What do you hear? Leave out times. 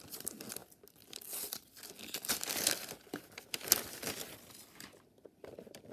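Gift wrapping paper being torn and crumpled off a cardboard box by hand, in irregular rips and rustles.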